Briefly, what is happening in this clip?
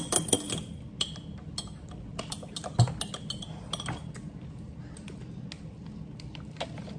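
Utensils, dishes and food being handled at a meal table.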